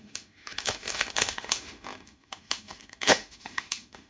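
Clear plastic packaging crinkling and crackling in irregular bursts as it is handled and pulled open, with one sharper crackle near the end.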